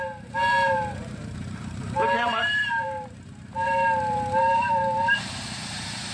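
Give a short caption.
Steam whistle on a steam-powered Jeep blowing a run of short toots, each sliding in pitch as it opens and closes, with the hiss of escaping steam between blasts.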